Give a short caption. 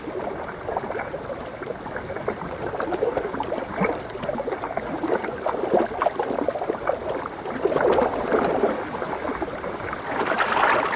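Shallow river water rushing and splashing as spawning sockeye salmon thrash and jostle one another, coming in irregular surges.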